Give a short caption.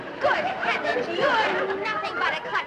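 Speech: several people talking over one another.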